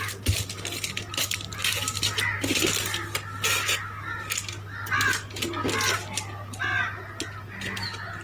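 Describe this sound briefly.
Aluminium foil crinkling and rustling in irregular crackles as it is pressed and smoothed by hand onto a glued cardboard backing.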